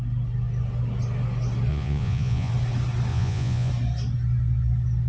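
Steady low hum, with a road vehicle passing by: a rushing noise that swells about half a second in and fades out about three and a half seconds later.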